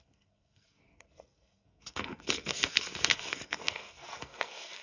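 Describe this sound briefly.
Paper being torn and crinkled.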